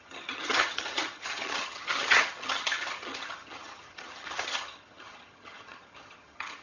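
Crunching of hard kettle-cooked onion potato chips being chewed close to the mouth, a run of irregular crunches for about five seconds that then fades to softer chewing.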